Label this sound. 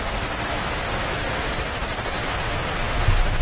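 nature ambience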